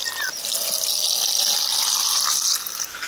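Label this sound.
pouring liquid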